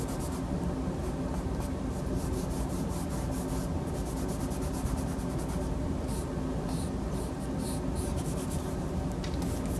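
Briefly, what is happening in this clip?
Graphite pencil scratching on paper in short strokes and stretches of shading.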